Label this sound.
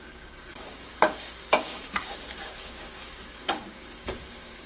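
frying pan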